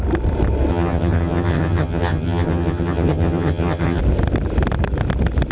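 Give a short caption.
A racing hydroplane's Alfa Romeo Autodelta 2.5-litre V6 running hard, heard from the bow amid heavy wind and water rush on the microphone.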